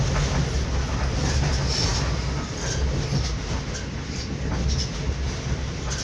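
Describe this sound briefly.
Passenger train running on the rails, heard from inside the carriage: a steady low rumble of wheels and running gear, with scattered irregular clicks from the track.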